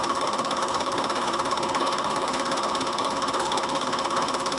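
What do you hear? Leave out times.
Film projector running with a steady mechanical clatter from its film-advance mechanism, as heard when a silent 8 mm home movie is played back and recorded.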